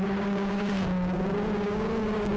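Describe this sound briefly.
FPV racing quadcopter's electric motors and propellers whining steadily, the pitch wavering up and down as the throttle changes.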